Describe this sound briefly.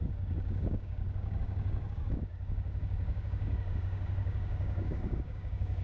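Motorcycle engine running at low speed with a steady low drone, picked up from the rider's on-bike camera, as the bike rolls slowly and pulls up to a stop.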